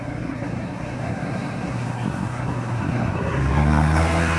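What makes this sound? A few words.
ATV engine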